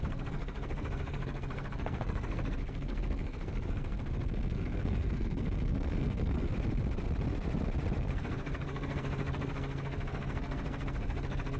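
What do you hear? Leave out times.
Helicopter in flight heard from inside the cabin: a steady engine and rotor drone with rapid rotor chop.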